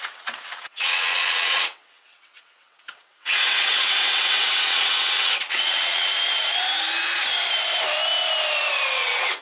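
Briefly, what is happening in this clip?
Power drill working into a timber beam in long runs with short pauses.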